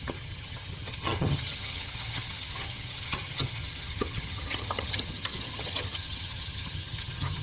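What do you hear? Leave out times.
Sliced red onion frying in a pan with a steady sizzle, under repeated knocks and scrapes of a utensil stirring it.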